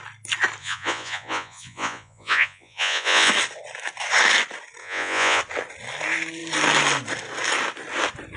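Close-miked crunching of reshaped ice coated in matcha powder being bitten and chewed. Quick crisp crunches come first, then a big, louder bite about three and a half seconds in, followed by more crunching as it is chewed.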